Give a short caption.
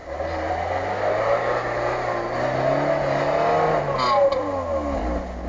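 Lada Niva's engine revving up and down in repeated long surges under heavy load as the car climbs a rutted snow slope.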